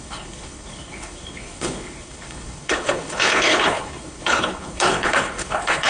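Clamp knob being turned by hand up into the roof, clamping the clear polycarbonate top panel down: a run of short scraping, rattling clicks that starts about three seconds in.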